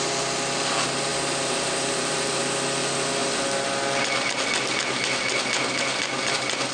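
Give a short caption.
Air-feed paper folding machine starting up.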